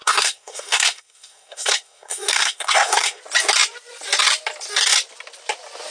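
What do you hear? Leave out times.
Makita 18V cordless drill-driver driving screws into plasterboard one after another.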